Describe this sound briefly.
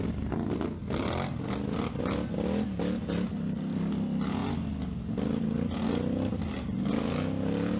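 Polaris Scrambler 4x4 quad's engine at race pace, revving up and dropping back again and again as the rider accelerates and backs off between turns. Knocks and rattles of the machine over rough ground run through it.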